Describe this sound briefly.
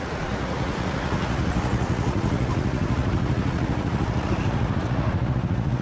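Road traffic: a steady hum of car engines and tyres, with passing vehicles.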